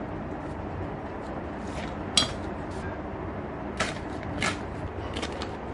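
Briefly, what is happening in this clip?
Sheet of stiff chart paper being handled by hand: scattered rustles and crackles as it is flexed and pressed flat.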